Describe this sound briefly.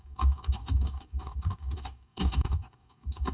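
Typing on a computer keyboard: a fast, irregular run of key clicks.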